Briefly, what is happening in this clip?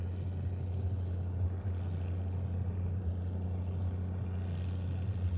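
Ford 8340 tractor's straight-piped diesel engine running steadily under load as it pulls a round baler through hay, a deep even exhaust note.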